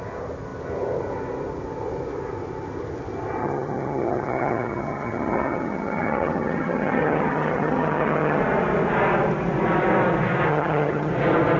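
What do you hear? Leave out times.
Jet engines of a departing Southwest Airlines Boeing 737 climbing overhead.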